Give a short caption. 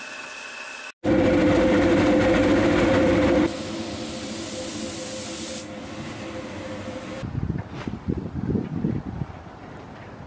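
Paint spray gun hissing as base-coat paint is sprayed onto a steel caravan chassis and its brackets. It is heard in several joined clips that change suddenly in level and tone.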